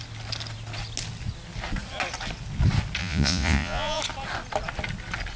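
Street hockey sticks clacking against the ball and the asphalt in scattered sharp knocks, with a player's shout about three and a half seconds in.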